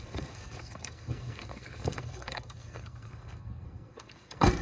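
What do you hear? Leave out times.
Fiat Ducato van's cab door being worked: a quick run of clicks from the handle and latch.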